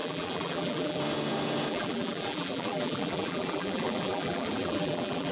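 Steady, loud drone of heavy forging-shop machinery: a rushing noise with several steady hum tones under it, and a brief hiss about two seconds in.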